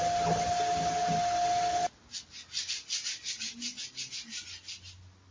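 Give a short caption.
Electric random orbital sander running on wood with a steady whine.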